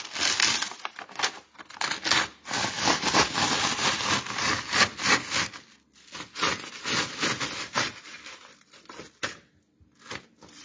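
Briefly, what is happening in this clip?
Backing paper being peeled off a self-adhesive Teflon-coated fabric sheet.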